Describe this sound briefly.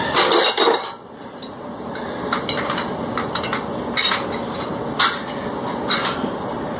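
Metal dumbbells clinking and clanking a few times as they are picked up and set down.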